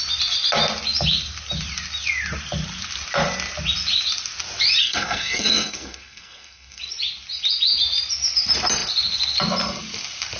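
Butter sizzling as it melts in a frying pan around a frying egg, with a metal spoon clinking against the pan several times; the sharpest clink comes about five and a half seconds in.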